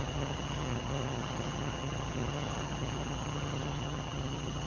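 Night insects, crickets, chirring in a steady, unbroken chorus, with a low steady hum underneath.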